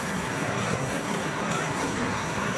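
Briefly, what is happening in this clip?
Fire engine running steadily with its pump engaged, mixed with the continuous hiss and splatter of water spraying from a hose onto firefighters' turnout gear.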